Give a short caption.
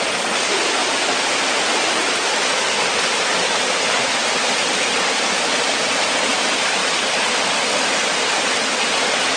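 Forest stream, water rushing steadily with an even, unbroken sound.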